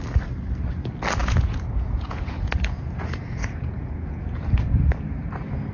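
Footsteps crunching and rustling through dry grass and plant litter, with irregular crackles and snaps.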